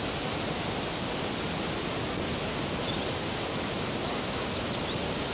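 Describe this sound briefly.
Waterfall and rapids rushing as a steady, loud wash of water noise.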